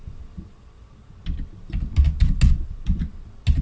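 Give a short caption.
Typing on a computer keyboard.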